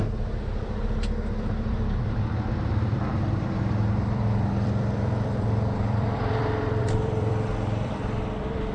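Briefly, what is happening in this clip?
Rotator wrecker's diesel engine idling steadily.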